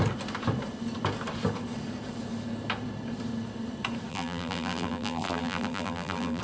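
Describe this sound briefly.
Hands handling a DVR unit and its cables on a wooden desk: scattered light clicks and knocks, over a steady low hum.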